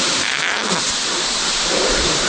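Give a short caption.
Steady rushing hiss of the cave's underground waterfall, broken by a handful of short scrapes and rustles from a caver moving against the rock to climb the rope.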